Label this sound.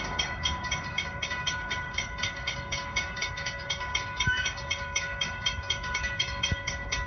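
crossing bell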